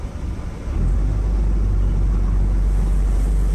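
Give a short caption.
Small passenger ferry's engine running with a steady low drone, heard from the open side deck. It eases off briefly.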